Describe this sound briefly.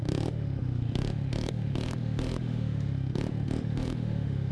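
TVS Ntorq scooter's single-cylinder engine running through an aftermarket Akrapovič-style double-barrel exhaust, with the throttle blipped over and over.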